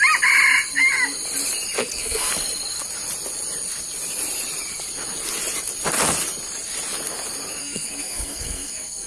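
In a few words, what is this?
junglefowl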